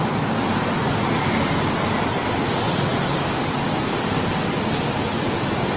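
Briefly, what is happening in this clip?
Steady insect chorus of crickets or cicadas, a thin continuous high drone with small regular chirps in it. A few faint high bird calls come in over it.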